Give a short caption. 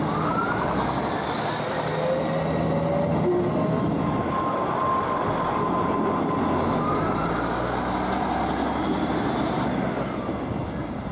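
Diesel multiple unit passenger train passing at speed.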